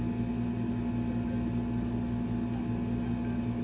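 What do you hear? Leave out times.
Steady low electrical mains hum with no other sound.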